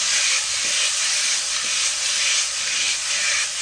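Chopped fruit sizzling and bubbling in hot caramelised sugar in a frying pan, a steady hiss that swells and fades about twice a second as the pan is swirled on the hob.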